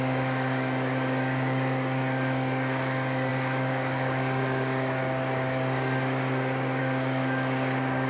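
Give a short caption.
ECHO PB-9010 backpack blower's 79.9 cc two-stroke engine revving quickly up to full throttle, running steadily at full power with a rush of air from the tube.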